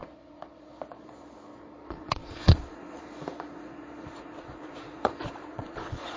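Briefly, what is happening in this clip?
A cardboard product box being handled and opened.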